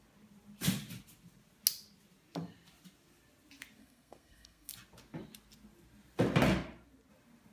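Handling knocks and clunks from wires and the metal rig being moved by hand: a few scattered sudden knocks, with the loudest and longest clatter about six seconds in. The motor is not running.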